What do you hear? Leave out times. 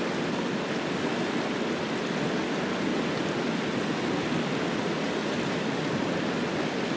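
Fast mountain river rushing over rocks, a steady even rush of whitewater close by.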